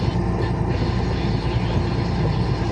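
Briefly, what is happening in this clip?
Steady engine and tyre noise heard from inside the cab of a vehicle cruising along a wet highway, a constant low drone with no change in pace.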